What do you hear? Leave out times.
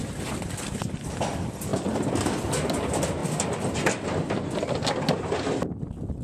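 Bison being loaded into an aluminium cattle semi-trailer: a dense clatter of hooves knocking and banging on the metal chute and trailer floor, over a steady rumble.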